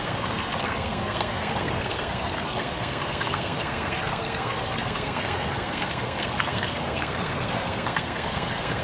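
Steady rushing sound of running water with faint scattered ticks; it cuts off abruptly near the end.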